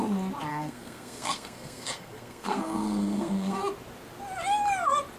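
Small dog growling over its bowl of ice cream in two steady stretches of about a second each, with a couple of sharp licking clicks between them and a rising-then-falling whine near the end.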